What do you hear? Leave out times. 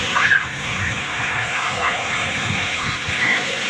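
Water-park fountains and spray towers pouring a steady rush of water into a shallow splash pool.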